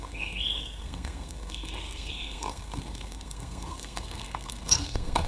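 Wire whisk stirring pancake-like batter in a glass bowl. It is soft at first while working the dry flour, then from about five seconds in it gets louder, with wet stirring and repeated sharp clinks of the whisk against the glass.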